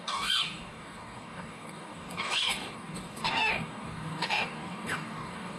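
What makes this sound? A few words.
parakeet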